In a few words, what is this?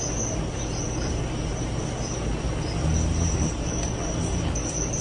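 cricket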